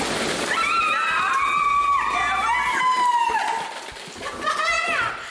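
A shower of plastic ball-pit balls pattering down. Two people then let out long, high squeals together for about three seconds, with a shorter squeal near the end.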